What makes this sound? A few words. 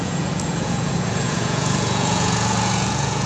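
traffic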